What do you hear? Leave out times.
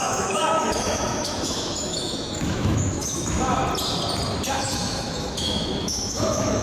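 Basketball game play in a large gymnasium: a ball being dribbled on the wooden court, amid players' calls and shouts echoing through the hall.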